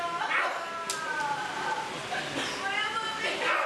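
Performers' voices howling like dogs in long, wavering calls that slide in pitch, one after another, with a rough outburst about half a second in and another near the end.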